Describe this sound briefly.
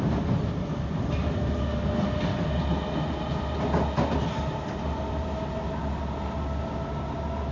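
Kawasaki C151 MRT train running at speed, heard from inside the car.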